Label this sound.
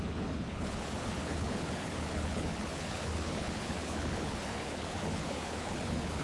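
waterfall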